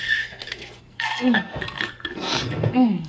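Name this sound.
tumbler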